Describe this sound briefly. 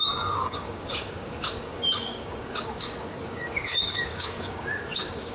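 Woodland birds calling.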